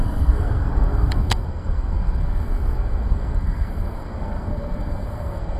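Wind buffeting the microphone in a low, steady rumble over open water, with two sharp clicks about one and a half seconds in.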